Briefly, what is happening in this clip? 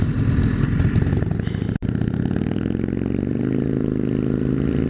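BMW S1000RR motorcycle engine revving and pulling, its pitch climbing in several long sweeps with a steady rush of noise between them.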